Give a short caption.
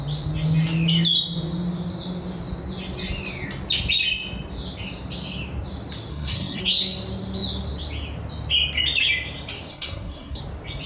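Red-whiskered bulbul singing in its cage: short chirps and whistled phrases follow one another almost without pause.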